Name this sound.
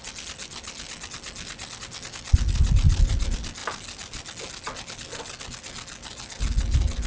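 background noise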